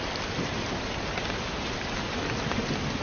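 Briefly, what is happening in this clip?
Gentle steady rain.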